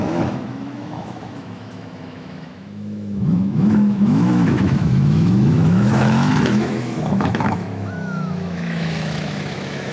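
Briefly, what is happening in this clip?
Gumpert Apollo S's 4.2-litre twin-turbo V8 accelerating hard several times, loud, its pitch climbing and dropping back again and again as it shifts up through the gears.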